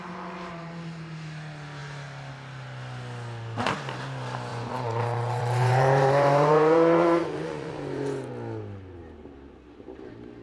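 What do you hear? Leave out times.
Talbot Avenger rally car's four-cylinder engine at full throttle, its pitch climbing and dropping several times as it is driven hard through the gears.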